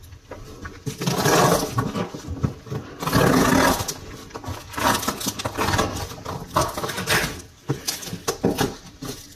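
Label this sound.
plastic wrap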